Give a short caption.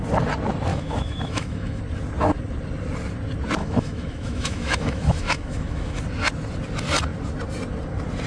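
Hands handling a plastic LED video light panel and its fittings: irregular clicks, taps and light scrapes, a few of them sharp, over a faint steady low hum.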